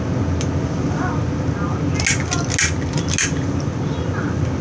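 Three sharp taps of hard objects knocking together, about half a second apart, a little past two seconds in, over a low steady background noise.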